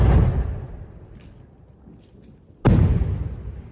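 Aerial firework shell: a loud bang as it fires, then a second loud bang about three seconds later as it bursts overhead. Each bang trails off in a long rolling echo.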